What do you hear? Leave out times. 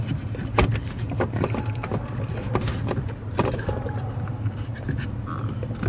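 Brushed aluminium pedal cover being worked by hand onto the clutch pedal of a VW Mk4: light clicks, knocks and scraping of the metal-and-rubber cover against the pedal pad.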